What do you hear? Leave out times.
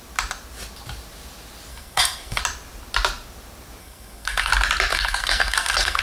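Typing on a CIDOO ABM084 mechanical keyboard, stock except for tuned stabilizers. Scattered single keystrokes come first.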